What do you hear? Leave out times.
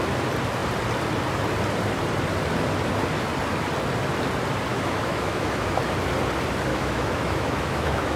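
Steady rushing of a shallow river flowing over stones, an even noise that holds level throughout.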